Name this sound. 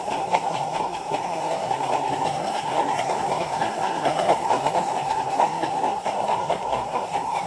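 hair dryer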